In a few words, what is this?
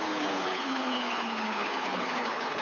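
angle grinder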